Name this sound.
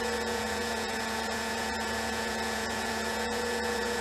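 electric motor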